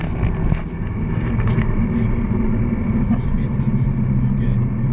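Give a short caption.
Modified Skoda Octavia vRS Mk1's turbocharged 1.8-litre four-cylinder, fitted with a K03S hybrid turbo and a three-inch straight-through exhaust, heard from inside the cabin while driving.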